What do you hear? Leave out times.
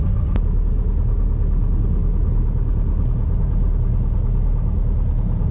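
Piper PA-28-140 Cherokee's four-cylinder engine running steadily, a loud even drone heard from inside the cabin.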